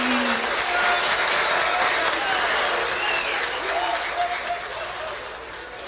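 Audience applauding, with a few voices calling out over it. The applause fades away over the last couple of seconds.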